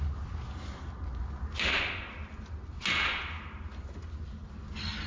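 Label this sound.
metal knock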